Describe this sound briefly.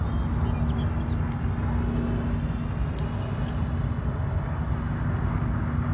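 Electric ducted-fan whine from the RC glider's FMS 50 mm fan.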